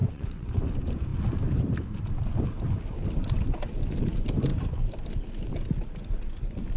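Wind buffeting the camera microphone on a fast mountain-bike ride down dirt singletrack, over a low rumble from the tyres on the trail. Scattered sharp clicks and rattles from the bike grow more frequent from about two seconds in.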